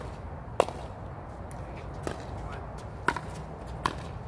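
A pickleball rally: paddles striking the plastic ball, with the ball bouncing on the court, heard as six sharp pops at uneven intervals of about a second over a steady low background rumble.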